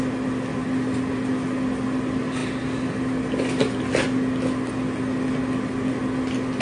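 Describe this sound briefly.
Steady low electrical hum of a household appliance, with a few faint clicks and knocks.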